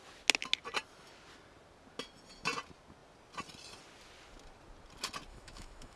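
Stainless steel pot clinking and knocking against the steel frame of a folding Bushbox XL stove as it is set on top and the stove is steadied: a quick cluster of metal clinks about half a second in, then single clinks every second or so.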